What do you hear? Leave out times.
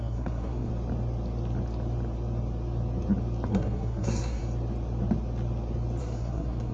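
A few light clicks and short scrapes of a screwdriver tip working at metal model railroad track, over a steady low hum.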